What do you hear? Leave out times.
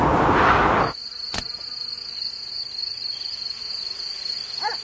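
Steady, high-pitched chirring of insects, with bursts of rapid clicking breaking in several times.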